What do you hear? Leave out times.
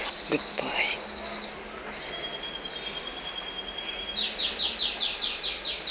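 High-pitched animal chirping.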